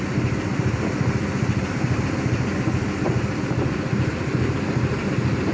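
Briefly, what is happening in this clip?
Fishing trawler's diesel engine running steadily, a constant low drone with no change in speed, heard on the open deck.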